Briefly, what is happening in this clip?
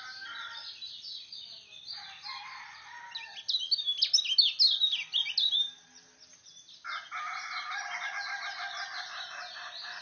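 Caged kecial kuning, a small white-eye from Lombok, singing in repeated bursts of rapid, high twittering notes. Between the bursts come several lower, longer calls from another bird.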